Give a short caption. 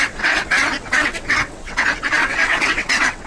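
A group of domestic ducklings peeping continuously, many rapid, high calls overlapping.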